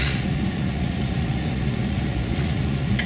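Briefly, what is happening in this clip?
Plastic fork scraping and scooping thick washable paint in a divided plastic tray.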